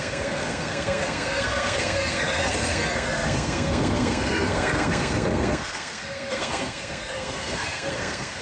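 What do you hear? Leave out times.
Norfolk Southern intermodal freight train's double-stack container cars and empty well cars rolling past: a steady rumble of steel wheels on rail, with a steady high wheel squeal.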